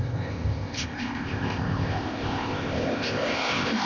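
A motor vehicle's engine running, a low hum that grows gradually louder, with a couple of faint clicks from the ribbon and pin being handled.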